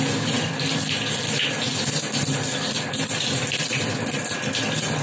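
Tap water running into a stainless steel sink, splashing over hands being washed under the stream.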